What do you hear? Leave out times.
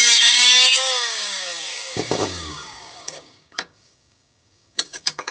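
Parkside cordless mini angle grinder's cut-off disc running and cutting through a printed circuit board.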